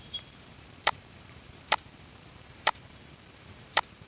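Four sharp computer mouse clicks, about one a second, each followed closely by a fainter tick.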